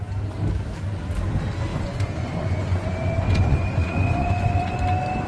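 Golf buggy on the move: a steady low rumble, with a motor whine that rises slowly in pitch from about one and a half seconds in as the buggy picks up speed.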